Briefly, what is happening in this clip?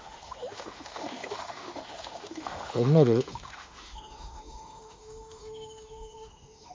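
Water trickling and dripping from a wet nylon cast net as it is hauled out of the water with fish in it.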